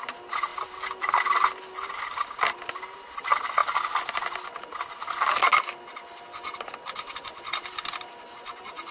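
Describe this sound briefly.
Stiff brush scrubbing the painted sheet-metal surface of a tool box in a shallow bath of solvent, in repeated scratchy strokes. Several sharp knocks stand out between the strokes.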